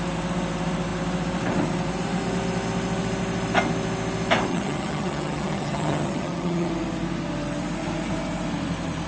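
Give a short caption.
JCB 540-170 telehandler's diesel engine running steadily while its boom is retracted and lowered.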